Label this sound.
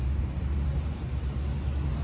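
boat engine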